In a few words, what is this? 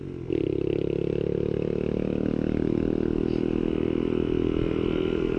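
traffic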